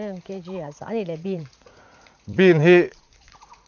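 Speech only: a person talking in two short phrases with a brief pause between them.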